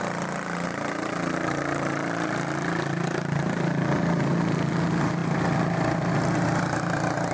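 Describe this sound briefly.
Racing lawn mower engines running hard as the mowers lap a dirt track, a steady drone that dips briefly now and then.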